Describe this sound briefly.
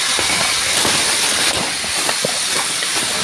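Dehusked coconuts knocking and clattering as they are tossed and sorted by hand, many short sharp knocks over a steady hiss.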